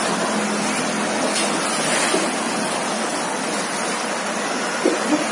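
Brown floodwater of a river in spate rushing fast over a submerged riverbank path and around its metal railings: a steady, loud rush of water.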